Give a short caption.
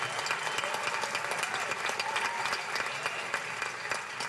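Concert audience applauding.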